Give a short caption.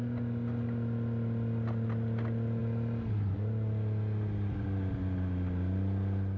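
Arctic Cat snowmobile engine running under way, its pitch rising and falling as the throttle opens and eases.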